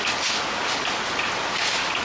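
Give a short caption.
Light, irregular clicks and taps from puppies moving about in a wire pen, over a steady background hiss.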